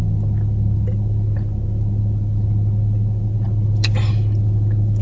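Steady low hum of a car's running engine heard from inside the cabin, with a brief sharp sound about four seconds in.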